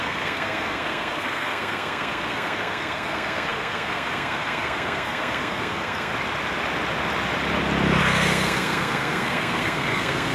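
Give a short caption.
Steady rushing of a fast-flowing river.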